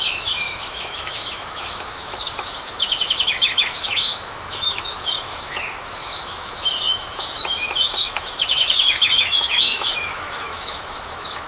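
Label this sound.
songbird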